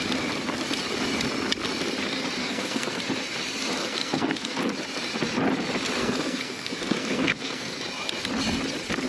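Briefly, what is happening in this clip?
Mountain bike ridden fast down a dirt trail: a steady rush of tyre and wind noise with crackling clatter from the bike over rough ground.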